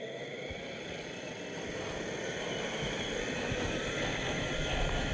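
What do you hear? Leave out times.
Small RC crawler's brushed 540 electric motor and gear drivetrain whining under load.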